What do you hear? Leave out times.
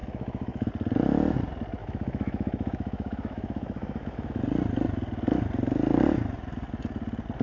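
Dirt bike engine running steadily as the bike is ridden along a bumpy trail, broken by several short, loud bursts.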